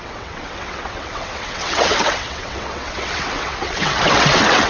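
Ocean waves washing in, swelling twice: about two seconds in and again near the end.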